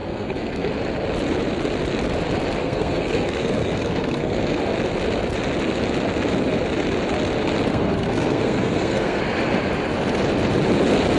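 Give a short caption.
Airflow buffeting the microphone of a camera on a tandem paraglider in steady glide: a continuous low rush of wind that swells and eases slightly.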